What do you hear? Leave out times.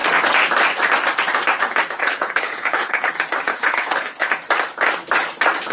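Audience applauding: many people clapping in a dense round.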